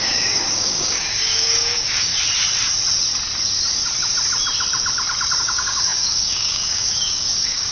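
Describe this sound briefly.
Insects droning steadily at a high pitch.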